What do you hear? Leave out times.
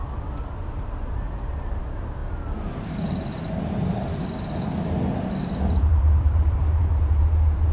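Dark ambient horror drone: a faint tone glides up and back down.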